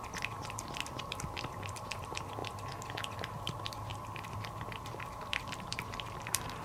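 Tabby cat licking a paste treat from a squeeze tube: soft, irregular wet tongue clicks, several a second.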